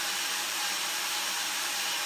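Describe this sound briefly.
KRAIS PanelMill-PF tube-end milling machine starting up and running steadily, its rotating head with three carbide inserts cutting Inconel cladding off a 2.5-inch tube.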